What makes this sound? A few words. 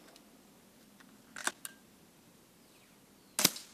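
air rifle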